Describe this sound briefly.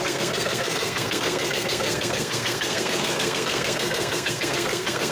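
A palm oil mill's stationary engine, the one that powers the pounding of the palm fruit, running steadily with a fast, even beat.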